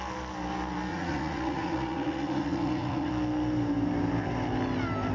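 Swamp buggy engines running hard while the buggies race through deep water. The engine note is steady and slowly falls in pitch, with the rushing hiss of thrown spray beneath it.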